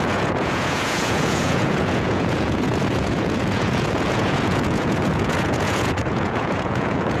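Strong wind noise battering a phone's microphone on a moving motorcycle: a loud, steady rush that buries any engine or road sound.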